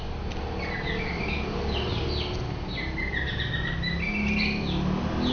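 Small birds chirping again and again over a steady low engine rumble.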